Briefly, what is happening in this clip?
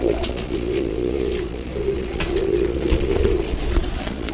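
Flock of domestic pigeons cooing continuously, many birds overlapping in a low, rolling warble, with occasional sharp clicks.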